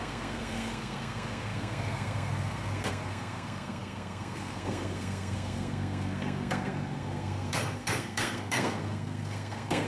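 Sharp metal-on-metal hammer taps on the housing of an Isuzu 4BC1 diesel injection pump held in a vise as it is knocked apart: a few single taps, then a quick run of four, then the loudest pair near the end. A steady low hum runs underneath.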